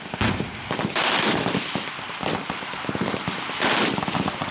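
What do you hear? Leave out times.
Machine guns firing long bursts of automatic fire, several guns overlapping into an almost unbroken rattle of shots with only brief gaps.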